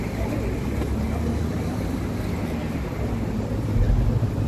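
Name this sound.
ambient rumble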